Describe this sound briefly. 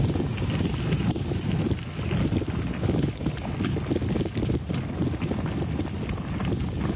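Wind buffeting the microphone of a moving mountain bike rider, over a steady rumble of tyres rolling on a gravel trail, with many small rattles and clicks from the bike.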